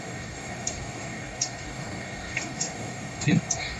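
A few faint, isolated computer mouse clicks in near silence.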